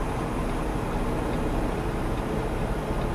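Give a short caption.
Semi truck's diesel engine running steadily at low speed during a slow reversing manoeuvre, heard from inside the cab.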